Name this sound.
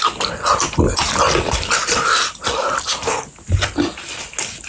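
chewing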